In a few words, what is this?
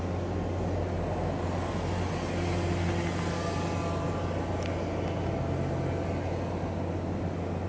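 rumble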